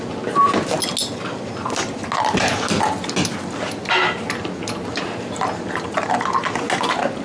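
Dogs crunching and chewing hard Milk-Bone dog biscuits: a run of irregular crisp crunches and clicks.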